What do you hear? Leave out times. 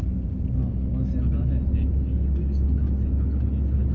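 Steady road and engine noise inside a moving car's cabin.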